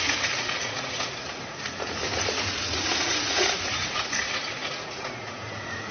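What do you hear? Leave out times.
Shark upright vacuum running on a thick shag rug, its motor whirring while small bits of debris crunch and rattle up through the floor head and into the canister.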